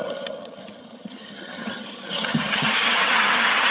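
Audience applause beginning a little over two seconds in and building to a steady level, with a couple of soft knocks as it starts.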